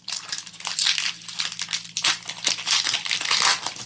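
Foil wrapper of a Pokémon TCG booster pack crinkling and being torn open by hand, in irregular crackles, loudest a little before the end.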